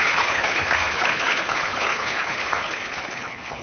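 Audience applauding, the clapping thinning out and dying away over the last second or so.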